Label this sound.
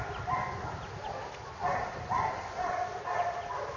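dog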